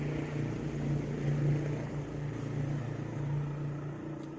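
A motor engine running with a steady low hum, growing louder toward the middle and fading near the end.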